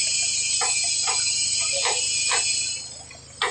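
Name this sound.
hand tool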